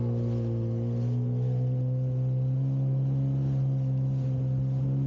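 Jet ski engine running steadily at speed, its note climbing slightly partway through.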